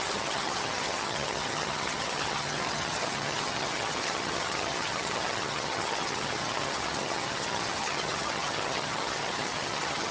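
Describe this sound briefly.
Steady rain: an even hiss of many drops falling without a break.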